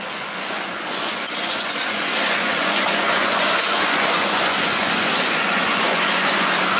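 A short burst of rapid, high chirping calls about one and a half seconds in, over a steady rushing background hum that rises after it.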